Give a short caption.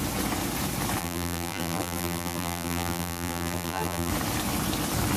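Chicken gizzards and livers simmering in their juices in a stainless steel pan: a steady low bubbling, with a few small pops and ticks.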